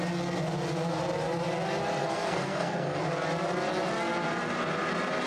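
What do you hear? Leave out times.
Several four-cylinder compact dirt-track race cars running laps together, their engines revving up and down in overlapping pitches.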